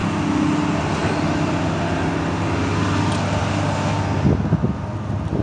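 Excavator's diesel engine running steadily with a low, even hum. About four seconds in it drops back and wind buffets the microphone.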